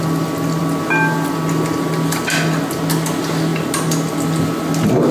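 A spoon knocking against a glass mixing bowl as leek and cream filling is scooped out: two knocks, at the start and about a second in, each ringing briefly, then a few fainter clicks.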